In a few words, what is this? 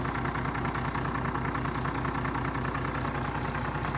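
diesel engine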